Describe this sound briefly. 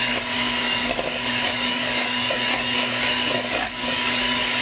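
Electric hand mixer running steadily, its beaters whipping egg whites in a stainless steel bowl.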